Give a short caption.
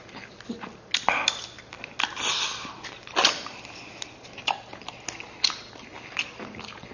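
Close-miked mouth sounds of eating red-braised lamb and rice: chewing and biting, with many sharp wet smacks and clicks and a few longer noisy sucks.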